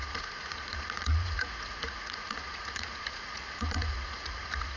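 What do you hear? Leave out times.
Raindrops striking the waterproof case of an SC-3 camera, heard from inside the case as irregular sharp ticks and taps over a steady muffled hiss of rain.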